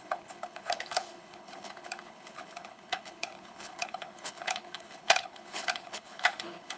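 Hand screwdriver driving a screw into a plastic TV case: irregular light clicks and ticks, a few a second, as the screw turns and the driver is regripped.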